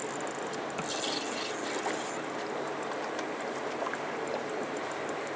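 Lake water lapping against a bass boat's hull with steady wind noise, and two short hissing bursts, about a second in and again near the end.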